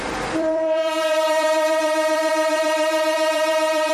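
Air horn of a CC 201 diesel locomotive sounding one long, steady blast, starting about half a second in.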